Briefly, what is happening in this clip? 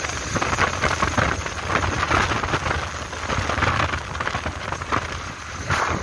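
Wind rushing over a phone's microphone on a moving motorcycle: a rough, gusty rumble that swells and fades, with the motorcycle's road and engine noise beneath.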